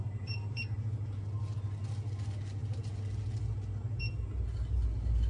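Steady low rumble of a vehicle engine, growing deeper and louder in the second half. Three short high beeps come through, two close together near the start and one about three and a half seconds in.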